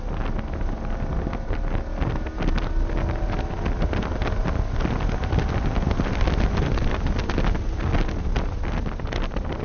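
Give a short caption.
2017 Ford Shelby GT350R's 5.2-litre flat-plane-crank V8, heard from inside the cabin at full throttle on a race track. Its pitch climbs under acceleration and drops at each upshift.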